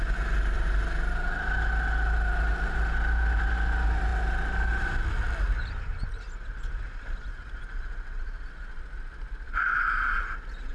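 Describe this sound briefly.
Go-kart engine heard from onboard, its pitch rising and falling as the kart accelerates and brakes around the track, over heavy wind buffeting on the microphone.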